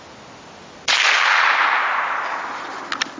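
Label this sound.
rifle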